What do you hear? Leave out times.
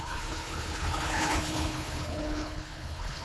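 Small electric RC helicopter in flight: the brushless main-rotor motor and tail motor give a thin, buzzing whine that wavers up and down in pitch as it manoeuvres.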